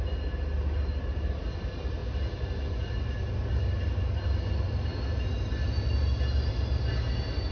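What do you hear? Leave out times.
MBTA commuter rail diesel locomotive passing close while hauling a train of bilevel coaches.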